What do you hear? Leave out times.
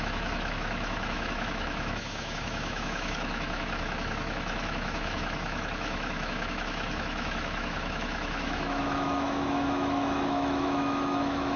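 Heavy diesel truck with dump semi-trailer running.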